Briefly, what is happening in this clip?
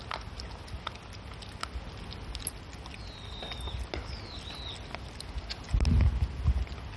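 Shiba Inu chewing and gnawing a treat, with scattered small clicks and crunches of teeth.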